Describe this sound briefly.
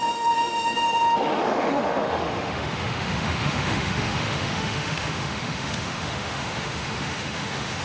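Steam locomotive whistle held as one long, steady, high note.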